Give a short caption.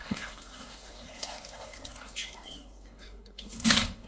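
Handfuls of wet beef tripe being squeezed and wrung out over a stainless steel pot in a sink, water splashing and dripping back into the pot.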